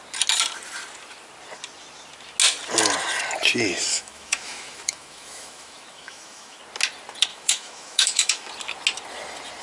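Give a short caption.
Ratchet wrench clicking in short runs as small engine bolts are worked loose.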